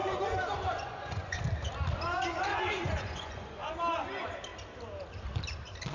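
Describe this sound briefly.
Volleyball rally in an arena: the ball is struck and hits the floor again and again, with sharp slaps and thuds that echo around the hall. Shouting voices run through the rally.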